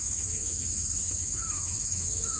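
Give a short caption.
Outdoor nature ambience: birds calling.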